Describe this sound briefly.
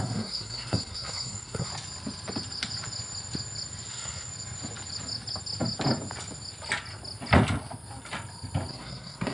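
Crickets chirping steadily in a fast pulsing trill, with several short knocks and thumps as a cooler box and gear are set down on a wooden boat.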